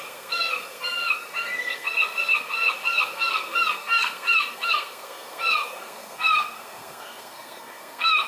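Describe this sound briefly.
A flock of geese honking continuously.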